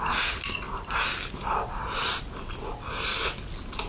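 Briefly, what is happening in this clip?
A person chewing mouthfuls of rice with stir-fried chopped chillies close to the microphone: a string of short, irregular wet chewing and biting sounds.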